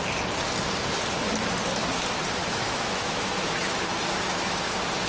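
Steady hiss of rain falling, with the faint low drone of Class 55 Deltic diesel locomotives moving away underneath it.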